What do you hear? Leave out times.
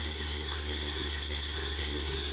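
Borewell drilling rig running steadily with a constant low engine hum as it drills.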